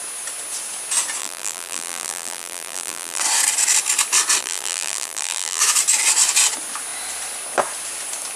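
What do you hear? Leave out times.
Scratching and rubbing of a cardboard chassis and plastic parts being handled on a desk, with scattered light clicks and taps.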